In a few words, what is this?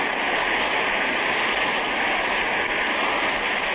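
applause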